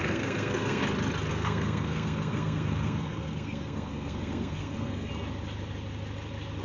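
A passenger van's engine idling with a steady low hum, dropping slightly in level about halfway through.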